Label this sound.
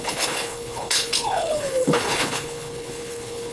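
dog treats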